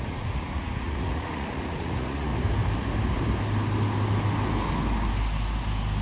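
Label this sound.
wind noise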